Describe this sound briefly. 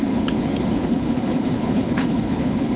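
Steady low cabin roar of an Airbus A380 in flight, heard from inside the cabin: airflow and its Rolls-Royce Trent 900 engines. A few faint ticks sound over it.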